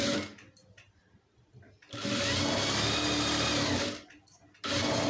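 Jack industrial single-needle sewing machine stitching in three short runs: a brief one at the start, a longer two-second run from about one and a half seconds in, and another brief one near the end. The machine stops between runs while the fabric is repositioned.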